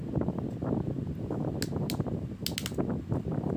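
Handling of a Xiaomi Redmi 9A phone in the hands: a few sharp plastic clicks, about two seconds in and again a little later, over a steady low rumble with a crackle.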